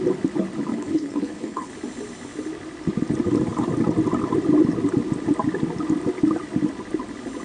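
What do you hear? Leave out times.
Scuba divers breathing through their regulators, heard underwater.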